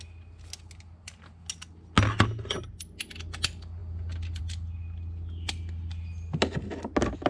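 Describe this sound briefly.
Scattered clicks, clinks and knocks of hand tools and plastic air-intake parts as the air filter housing is unbolted and worked loose under the hood.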